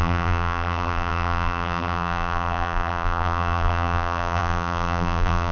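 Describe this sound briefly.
Car driving at speed and picking up speed to about 30 mph: a steady rumble of tyre and road noise with engine hum, heard from inside the cabin through a windshield-mounted dashcam.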